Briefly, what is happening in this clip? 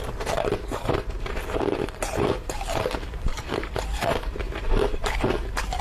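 Hard clear ice being bitten and chewed close to a clip-on microphone: a steady run of sharp, irregular crunches as chunks of ice ball crack between the teeth.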